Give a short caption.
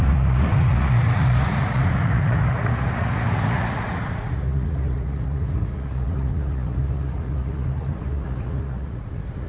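Boat motor running steadily underway, a low drone.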